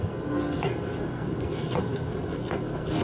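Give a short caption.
Kitchen knife slicing strawberries on a plastic cutting board.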